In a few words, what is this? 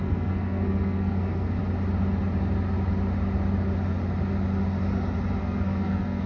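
machinery hum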